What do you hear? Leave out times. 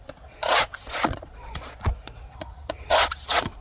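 Large knife shaving slices off the fibrous husk of a green coconut.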